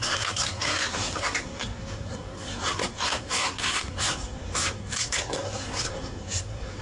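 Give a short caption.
Scissors snipping repeatedly through the fabric of a Wellensteyn Schneezauber jacket.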